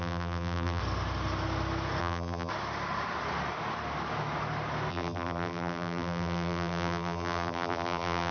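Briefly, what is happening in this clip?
KTR8000 diesel railcar pulling out and passing close by: engines working under power with slowly rising tones over the wheels rumbling on the rails.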